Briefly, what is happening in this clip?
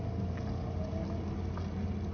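Steady mechanical drone with a constant hum tone that does not change in level or pitch.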